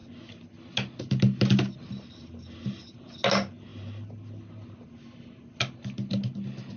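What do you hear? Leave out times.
Irregular clicks, taps and light knocks from things being handled and set down at close range, with a few sharper knocks.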